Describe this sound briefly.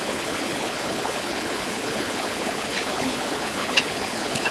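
Steady rushing of water.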